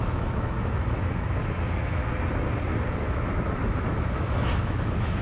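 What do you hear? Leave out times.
Honda Transalp XL650V's V-twin engine running steadily while riding, with wind rushing over the microphone.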